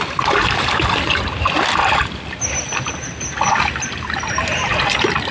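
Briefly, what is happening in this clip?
Water sloshing and splashing in irregular bursts as people wade chest-deep through a lily pond, pushing through the pads and pulling lily stems.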